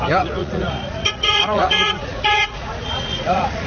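A vehicle horn honking three short toots in quick succession, about one and a half seconds in, over a man's voice.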